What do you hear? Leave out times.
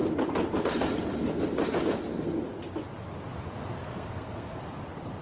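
Narrow-gauge steam locomotive and its carriages approaching and passing close by, with wheels clicking on the rails.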